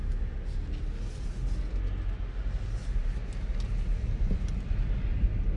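2021 Dodge Durango GT's 3.6-litre V6 and road noise heard from inside the cabin as the SUV drives off slowly, a steady low rumble.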